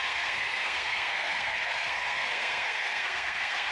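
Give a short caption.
SNCF BB 7200 electric locomotive hauling Téoz passenger coaches, passing close by.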